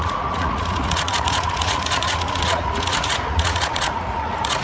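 City street traffic rumble, with a thin steady whine and many quick high-pitched clicks and rustles over it.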